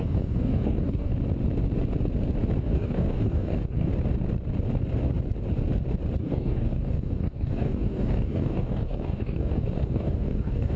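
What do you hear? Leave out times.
Touring motorcycle engine running steadily at road speed through curves, with wind noise on the microphone.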